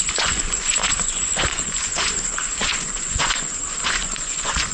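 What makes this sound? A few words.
footsteps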